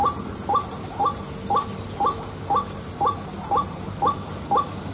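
White-breasted waterhen (ruak-ruak) call repeated steadily, about two short hooked notes a second. Behind it a high, fast insect trill runs on and drops out for about a second some four seconds in.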